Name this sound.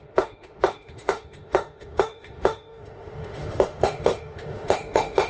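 mallet and chisel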